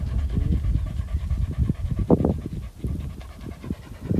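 A dog panting hard in quick repeated breaths, over a steady low rumble.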